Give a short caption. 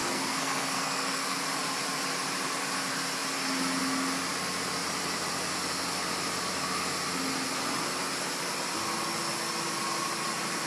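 CNC machining center end-milling 16MnCr5 steel with a 16 mm cutter at 1600 rpm.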